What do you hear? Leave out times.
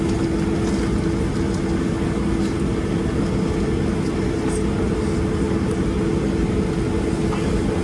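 Steady cabin noise of a Boeing 737-800 airliner: a deep, even rumble with a constant low hum and no change in pitch or level.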